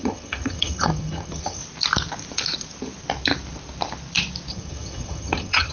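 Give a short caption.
Close-up chewing and crunching of soaked blue clay.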